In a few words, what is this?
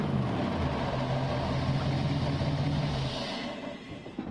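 car engine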